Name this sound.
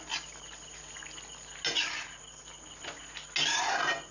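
spoon stirring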